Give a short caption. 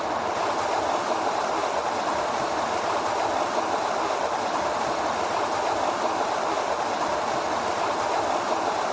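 Mountain stream water rushing and splashing white over a rock close to the microphone, a steady, unbroken rush.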